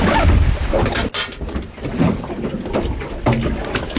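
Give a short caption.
Lingcod and rockfish flopping in an aluminium fish box on a boat deck.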